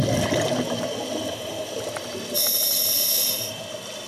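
Scuba diver breathing through a regulator underwater: a bubbling exhalation at the start, then a hissing inhalation about two and a half seconds in that lasts about a second.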